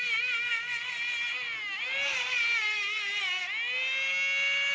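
Mini DC-motor cordless angle grinder whining at high speed, its pitch wavering as a steel needle tip is pressed against its sanding disc, with a grinding hiss in stretches. The motor pitch dips briefly about two seconds in and again near four seconds, then comes back up.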